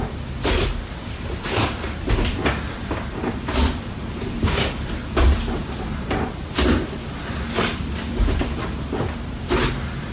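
Bare feet landing on an exercise mat during forward lunges: a short knock about once a second, uneven in spacing and strength, over a faint low hum.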